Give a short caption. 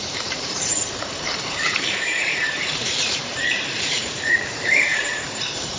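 Forest ambience: a steady high-pitched insect drone runs throughout.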